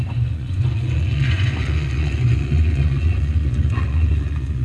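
Steady low background hum, with a few faint clicks.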